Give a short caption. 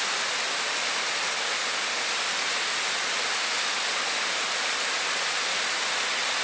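Hot spring water running.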